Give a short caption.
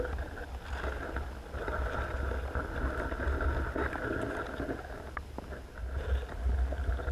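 Muffled underwater noise picked up by a GoPro sealed in its waterproof housing.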